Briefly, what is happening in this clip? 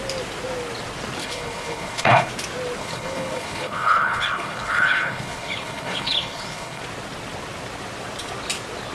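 Hands handling copper tubing and metal clamp parts.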